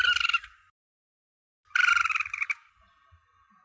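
Young Asian palm civet (musang pandan) calling: two short shrill cries, each under a second long and about two seconds apart.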